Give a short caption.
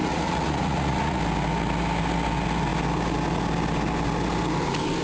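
Small 12-watt two-speed 12-volt DC fan, about six inches across, running on a homemade cooler air conditioner: a steady motor hum with air rush.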